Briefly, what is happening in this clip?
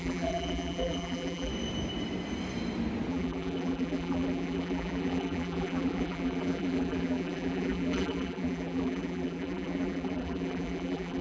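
New York City Subway train rolling into the station with a continuous rumble.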